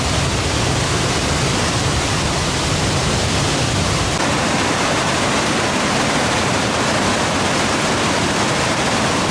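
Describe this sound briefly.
Rushing mountain river rapids: a steady, loud rush of white water that shifts in level and tone several times.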